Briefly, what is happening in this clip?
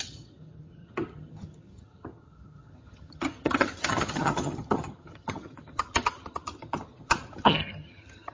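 Irregular sharp clicks and knocks of things being handled against hard surfaces.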